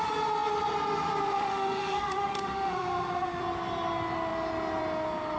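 Fire engine siren winding down, its pitch falling slowly and steadily. It has the long coast-down of a mechanical siren.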